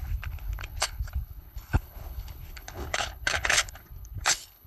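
Metallic clicks and clacks of an AR-15-style rifle being handled and loaded with a single round: one sharp click about a second in, then a cluster of louder clacks between about three and four and a half seconds in.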